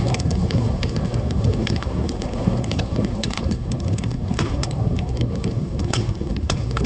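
Wood fire burning in a fireplace: a steady low rumble of flames under constant irregular crackling, with a few sharper single pops, the loudest about four seconds in.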